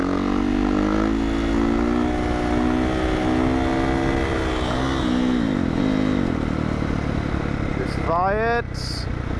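Husqvarna FE 501 single-cylinder four-stroke with an FMF full exhaust system pulling hard under throttle, revs climbing at the start and held high. The revs dip briefly about four and a half to five and a half seconds in, then sweep up sharply again near the end.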